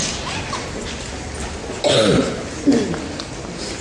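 A person coughing in a hushed auditorium: one loud cough about two seconds in and a shorter one just under a second later.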